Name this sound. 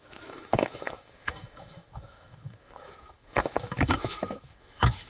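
mattock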